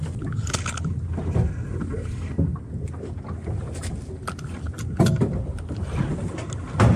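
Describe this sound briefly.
A spinning reel being cranked to work a jig, over a steady low rumble of wind and water on a small open boat, with scattered knocks and handling bumps.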